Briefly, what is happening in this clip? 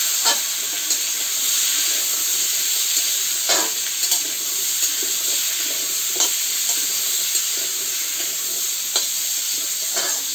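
Potato pieces frying and sizzling in a metal karahi.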